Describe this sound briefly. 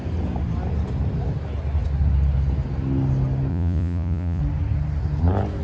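A car engine idling nearby with a low steady rumble, under crowd chatter.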